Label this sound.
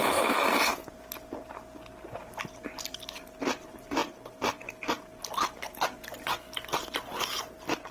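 eating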